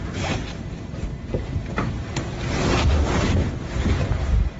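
Footsteps and the rustle of a hand-held phone being carried while walking, with a few light clicks; the loudest rustle comes about three seconds in.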